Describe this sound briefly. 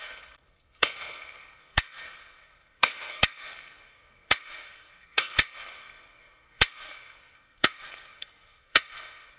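Semi-automatic pistol fired shot after shot, each a sharp crack with a short echo.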